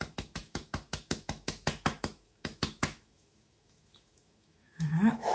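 Small plastic spice shaker shaken over a jug of flour: a quick run of light knocks, about six a second, lasting about three seconds. Near the end a person's voice is heard briefly.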